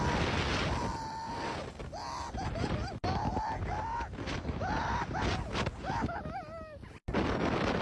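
A person screaming in a series of long, wavering cries while riding down a steep descent, over loud wind rushing across the microphone.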